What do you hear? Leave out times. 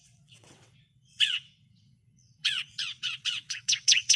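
Bar-winged prinia (ciblek) singing.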